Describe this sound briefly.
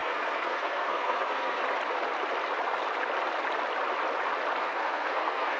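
Small woodland stream pouring over rocks and a fallen log into a shallow pool: a steady, unbroken rush of running water.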